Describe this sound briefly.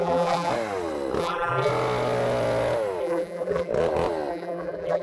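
Two-stroke petrol chainsaw running at an uneven idle.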